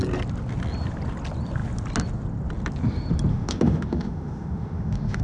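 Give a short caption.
Scattered knocks and small clicks of fishing gear being handled in a small boat, over a low steady rumble, with a few faint high chirps.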